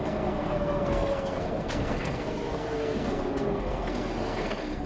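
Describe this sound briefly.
Scania N94UA OmniCity bus running on the move, heard from inside the passenger saloon.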